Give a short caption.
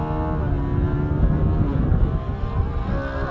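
Radio-controlled model airplane flying overhead.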